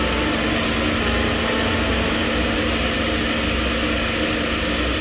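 Steady rumble and hum inside a moving cable-car gondola, with one even tone held above a low drone.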